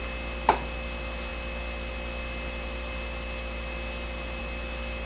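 Room tone: a steady low electrical hum with a faint high-pitched whine, broken by a short click under a second in, with a fainter one just before it.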